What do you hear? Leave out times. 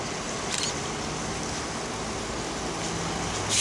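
City transit bus driving past with its engine running, the engine hum growing stronger as it comes close.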